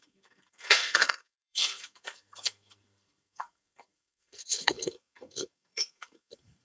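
Kitchen handling sounds: scattered light clicks, taps and clinks of utensils and cookware. They come in short bursts with dead gaps between them, and there are a few louder knocks in the second half.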